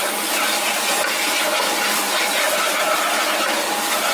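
Hot oil sizzling steadily in a nonstick wok as a wooden spatula stirs and scrapes small chopped pieces through it, with frequent light knocks of the spatula against the pan.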